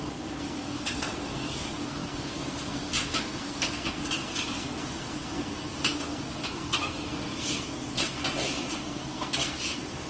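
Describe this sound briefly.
Perforated steel skimmer scooping boiled cabbage out of a large wok of hot water and knocking against the wok and a stainless steel tray: irregular metal clinks and scrapes with wet splashing, over a steady low kitchen rumble.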